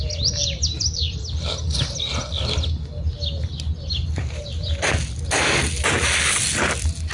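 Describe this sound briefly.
Small birds chirping and twittering in the background.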